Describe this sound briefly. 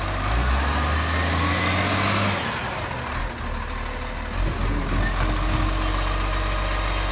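Side-loading garbage truck with a Bucher body, its diesel engine running as the hydraulic arm lifts a wheelie bin and tips it into the hopper.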